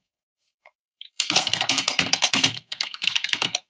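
Typing on a computer keyboard. A rapid run of keystrokes starts about one and a half seconds in, pauses briefly near three seconds, then a second, shorter run follows.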